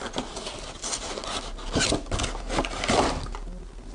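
Cardboard packaging handled: a moulded pulp tray and box lid rubbing and scraping against each other in irregular strokes, with a sharper scrape about three seconds in.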